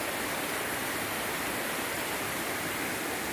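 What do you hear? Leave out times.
Shallow stream rushing over rocks and small rapids: a steady, even rush of water.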